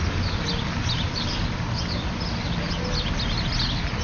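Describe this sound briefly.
Birds chirping, a quick run of short high calls repeating again and again, over a steady low rumble.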